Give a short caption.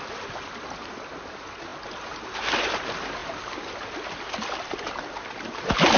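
River water running.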